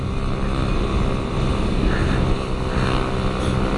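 Motorcycle engine running steadily while riding at road speed, with wind and road noise.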